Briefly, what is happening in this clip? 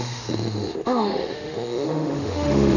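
A sleeping woman snoring.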